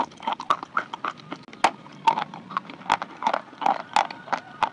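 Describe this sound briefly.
Close-up biting and chewing of a lump of chalk.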